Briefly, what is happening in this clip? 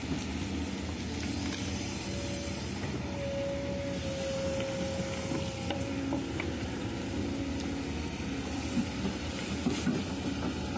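Kobelco SK210HD hydraulic excavator digging soil and gravel: its diesel engine runs steadily under load.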